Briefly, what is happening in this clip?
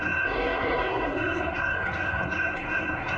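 Grade-crossing signal bells, a mix of General Signals Type 3, NEG and Western Cullen Hayes bells, ringing as the crossing activates.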